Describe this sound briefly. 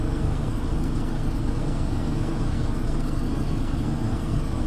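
Scania OmniLink CL94UB city bus's diesel engine running steadily at an even pitch, with no rises or falls in revs.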